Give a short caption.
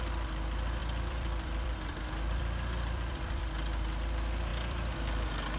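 A Mercedes-Benz CLK 230 Kompressor's supercharged 2.3-litre four-cylinder engine idling steadily, with a faintly wavering whine over the low rumble.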